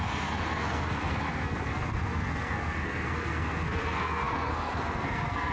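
Steady rumble of road traffic on a nearby road, with no distinct events.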